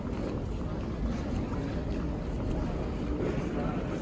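Steady low rumble of wheeled suitcases rolling over a terminal floor, mixed with footsteps.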